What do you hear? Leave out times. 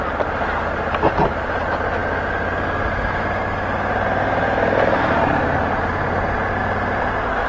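A vehicle engine running steadily at low revs over street noise.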